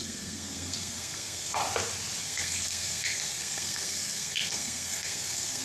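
Sliced onions, dried red chillies and bay leaves frying in hot oil in a wok, turning golden: a steady sizzle with scattered crackles and pops.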